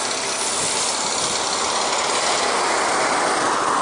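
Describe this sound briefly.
Road traffic.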